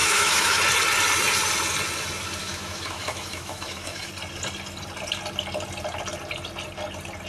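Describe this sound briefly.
Water poured in a stream into a metal pot of sautéed onion, tomato and spice base, splashing and gurgling as the pot fills.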